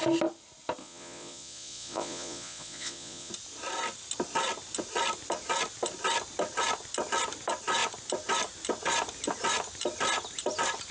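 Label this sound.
block plane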